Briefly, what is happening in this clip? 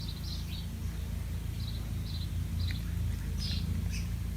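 Low steady hum with a dozen or more faint, short, high-pitched chirps.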